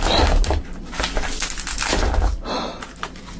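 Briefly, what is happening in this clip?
Shell of a large cooked crayfish cracking and tearing as gloved hands pull it apart: a run of crackles and snaps.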